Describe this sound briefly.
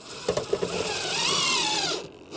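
DeWalt cordless drill driving screws, three separate runs of the motor whining up in pitch as it speeds up and dropping off as each screw seats, fastening a range-hood exhaust vent cap to the siding.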